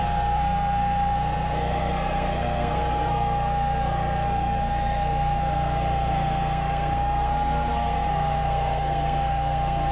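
Gas-engined portable sawmill running steadily while sawing a log into a plank: a constant high whine over a low engine drone.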